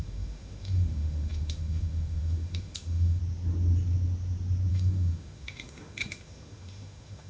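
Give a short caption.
Dial of a small Master Lock combination padlock being turned back and forth with the shackle held under tension, giving faint, scattered clicks as it is worked through its gates to find the third number.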